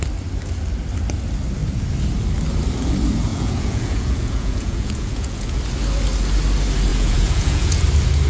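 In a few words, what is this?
rain and traffic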